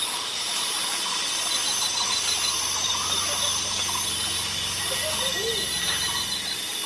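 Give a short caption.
Rainforest ambience: a steady chorus of insects with a regularly pulsing high trill, and birds calling with short repeated notes throughout.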